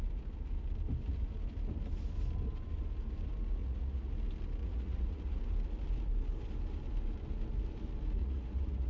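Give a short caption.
A car driving on a wet road, heard from inside the cabin: a steady low rumble of road and engine noise.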